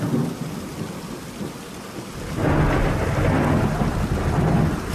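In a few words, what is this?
thunder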